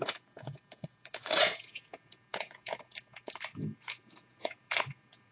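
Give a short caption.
Trading cards and plastic card sleeves and holders being handled at close range: a scatter of light rustles, clicks and taps.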